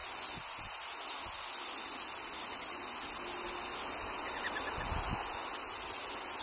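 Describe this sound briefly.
Steady high-pitched drone of an insect chorus, with short, thin bird calls repeating throughout.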